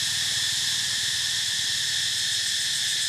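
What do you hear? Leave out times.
A loud, steady, high-pitched insect chorus that does not let up or change.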